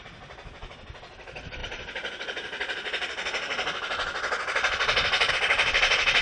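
Narrow-gauge steam locomotive approaching, a quick, even beat of exhaust chuffs growing steadily louder from about one and a half seconds in.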